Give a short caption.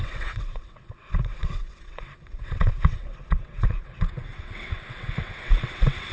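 Skis scraping and chattering over packed snow and moguls.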